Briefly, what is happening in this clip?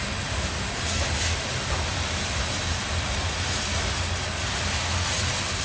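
Freight train of loaded open-top hopper cars rolling past close by.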